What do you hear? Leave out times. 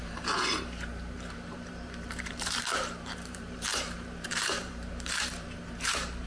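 Plastic packaging crinkling and rustling as it is handled.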